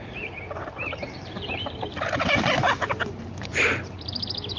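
Hens clucking and squawking in a brief scuffle in dry wood ash. A loud flurry of squawks and wing flapping comes about two seconds in, a sharp squawk follows near four seconds, and then a quick run of high chattering calls.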